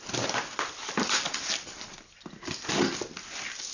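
Cardboard box being cut open with a box cutter: the blade slitting the parcel tape and the cardboard flaps scraping and crinkling in short scratchy crackles, in two spells, the second about three seconds in.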